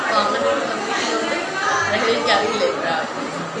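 People talking, with voices overlapping in conversational chatter.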